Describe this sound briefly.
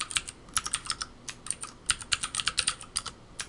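Fast, continuous typing on an Ergodox Infinity split mechanical keyboard with vintage Cherry MX Blue switches, a dense run of sharp clicky keystrokes.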